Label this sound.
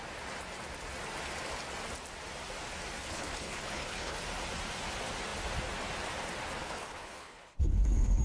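rain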